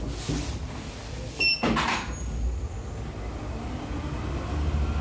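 Landing door of a KALEA A4 screw-driven platform lift pushed shut, ending in a loud clunk a little over one and a half seconds in, just after a brief high tone. Then the lift's drive gives a steady low hum that grows louder near the end as the platform starts down.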